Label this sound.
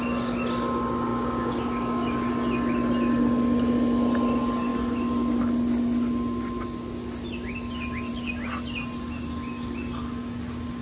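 bird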